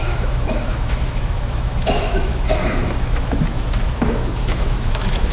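Footsteps, scattered knocks and rustling as a robed children's choir starts stepping down off the chancel risers, with a few faint murmurs, over a steady low hum in the sanctuary.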